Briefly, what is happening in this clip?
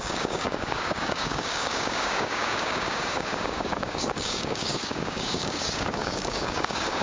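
Strong wind blowing across the microphone, a loud, continuous rushing that rises and falls a little with the gusts.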